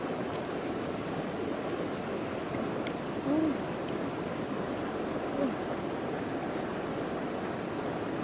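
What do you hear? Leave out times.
Shallow river running over rocks in a steady rush of water.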